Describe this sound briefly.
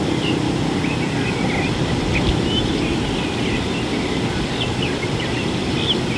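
Small birds chirping and twittering in short high calls, scattered all through, over a steady low outdoor hiss.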